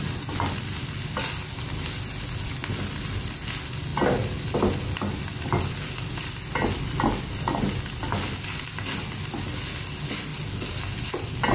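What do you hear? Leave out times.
Ground meat and sliced hotdogs sizzling in an oiled frying pan as a wooden spatula stirs them, with steady frying hiss and irregular taps and scrapes of the spatula against the pan.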